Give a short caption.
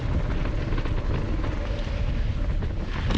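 Wind buffeting the microphone and knobby tyres rolling over a dirt and gravel trail on a Cube Stereo Hybrid 160 electric mountain bike at riding speed.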